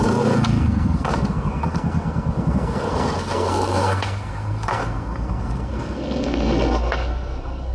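Skateboard wheels rolling over rough asphalt, a steady rumble, broken by four sharp clacks of the board. The last two, near the end, fit the ollie pop and the landing of a jump over a guardrail.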